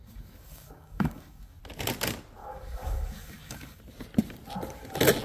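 Several knocks and thuds, the loudest about five seconds in, with faint low voices between them.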